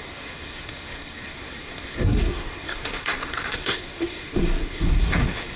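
Computer keyboard and mouse being used, with scattered light key clicks, and a few dull low thumps about two seconds in and again near the end, which are the loudest sounds.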